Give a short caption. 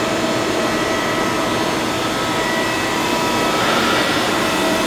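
Steady hum and whir of running machinery in a factory hall.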